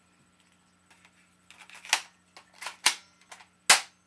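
Spring-powered plastic airsoft machine pistol (M42F) being cocked and fired in semi-automatic: a few faint clicks, then several sharp plastic snaps in the second half, the loudest near the end.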